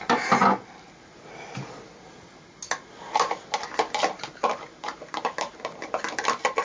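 Small irregular taps and clicks, several a second, from a child's hands and a sponge working at a KidKraft toy kitchen's oven door and knobs, starting about two and a half seconds in after a short rustle just under half a second in.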